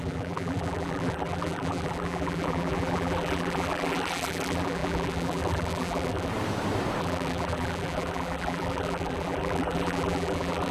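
Wind and choppy water rushing steadily, under the low steady drone of the triple Mercury 350 outboards on a passing Intrepid center-console boat. A louder whoosh comes about four seconds in.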